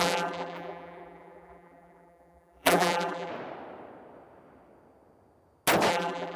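Three single shots from an AR-15 rifle firing tracer rounds, about three seconds apart. Each crack is followed by a long echo that dies away over a couple of seconds.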